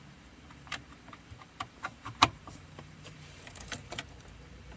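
Light clicks and scrapes of a USB flash drive being pushed into the USB socket of a Renault/Dacia MediaNav head unit. The loudest click comes about two and a half seconds in.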